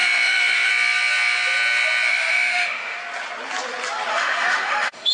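Indoor sports facility's electric game buzzer sounding one steady, flat buzz for about three seconds, marking the end of a half. Voices follow, and near the end a referee's whistle blows.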